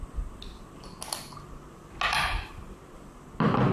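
Plastic screw cap being twisted off a glass ink bottle: three short scraping clicks, spread over a few seconds.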